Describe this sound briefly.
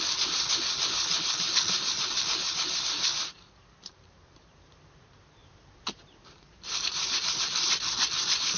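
A small metal lure piece rubbed by hand back and forth on a sanding disc in rapid strokes, a dry scratchy scraping.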